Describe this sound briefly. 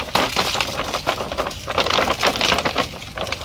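Woven plastic fertilizer sack crinkling and rustling as it is shaken and tipped out, with a steady crackle of many small clicks, while fertilizer crystals pour into a drum of water.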